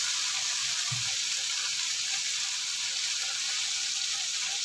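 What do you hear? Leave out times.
Cassava and papaya leaves sizzling in hot oil in a wok: a steady frying hiss.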